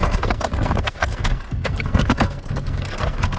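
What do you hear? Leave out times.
Hard plastic clicks, knocks and rattles as a Volvo XC90's centre-stack control panel is fitted back into the dashboard and pressed home.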